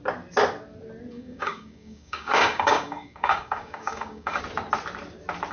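Screwdriver and hand tapping and clicking on the plastic housing of a pancake air compressor while its screws are driven in: a string of sharp, irregular clicks and knocks, the loudest a little under two and a half seconds in.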